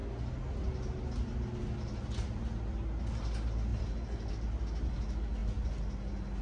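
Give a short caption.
Alexander Dennis Enviro 500 MMC double-decker bus with its Cummins diesel engine running under way, heard from inside the passenger cabin as a steady low drone.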